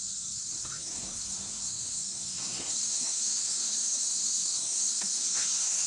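Steady high-pitched chorus of insects in the marsh grass, a continuous even buzz that gets louder about three seconds in.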